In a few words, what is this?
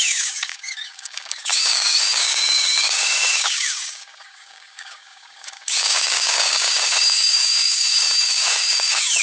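electric drill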